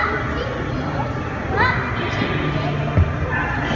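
Indistinct children's voices with short rising calls near the start and just before two seconds, over the background noise of a busy indoor space, and a single sharp thump a little after three seconds.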